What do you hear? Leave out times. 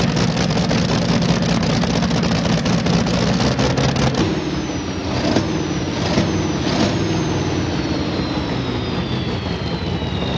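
Modified pulling-tractor engine with open stacked exhausts running loud and steady.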